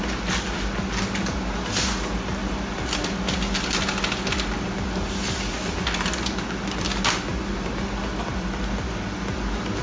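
Light scattered clicks and rustles as banga spices are added by hand to a pot of palm-nut soup, over a low steady hum.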